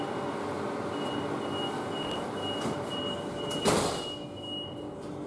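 Door-closing warning on a Madrid Metro 8000-series train: a high beep repeating a little under three times a second while the sliding doors close, shutting with a thud about three and a half seconds in. The beeping stops soon after, leaving the steady hum of the stationary train.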